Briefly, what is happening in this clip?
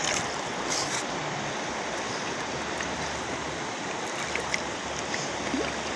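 Fast-flowing river rushing steadily, with a few sharp clicks and knocks scattered through.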